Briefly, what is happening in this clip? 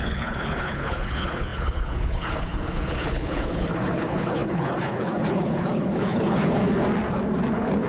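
Belgian Air Force F-16's jet engine on a slow high-alpha pass: a deep rumble with a high whine that slowly falls in pitch.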